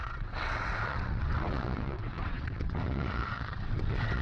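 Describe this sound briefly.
Wind buffeting a helmet-mounted action camera's microphone during a ski run, mixed with skis sliding and scraping over hard-packed snow.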